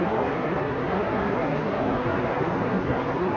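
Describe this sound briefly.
Steady, even rush of ocean surf breaking on a sandy beach, mixed with wind.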